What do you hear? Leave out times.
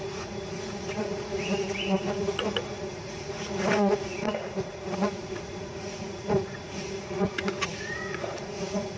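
Steady buzzing hum of a swarm of Tetragonula laeviceps stingless bees flying around their opened nest, with scattered sharp clicks and scrapes from a knife working the nest's honey pots.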